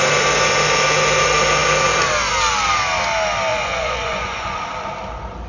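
Electric spindle drink mixer running steadily, mixing a cocktail in a steel cup. A little over one and a half seconds in it is switched off, and its whine falls in pitch as the motor spins down.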